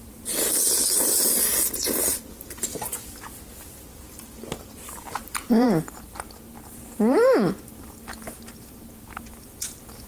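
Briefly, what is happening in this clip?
Mouth sounds of eating creamy malfaldine pasta.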